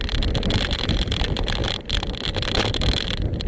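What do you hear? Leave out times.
Wind buffeting the microphone of a camera on a moving kite buggy, with rattling and knocks from the buggy running over beach sand.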